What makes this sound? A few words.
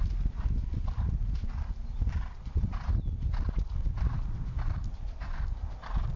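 horse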